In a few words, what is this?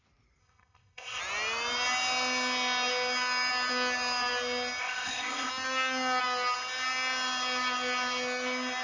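power sander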